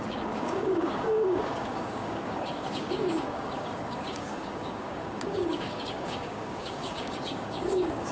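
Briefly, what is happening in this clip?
Feral pigeons (rock doves) cooing.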